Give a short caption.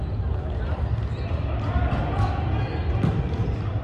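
Indoor volleyball rally sounds in a large, echoing gym: sharp slaps of the ball being hit and bouncing on the hardwood floor, scattered among players' voices, over a steady low rumble.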